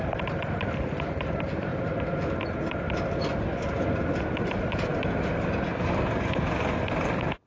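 Motorcycle engine running on the move, with road and wind noise and irregular sharp ticks and rattles. The sound cuts off abruptly near the end.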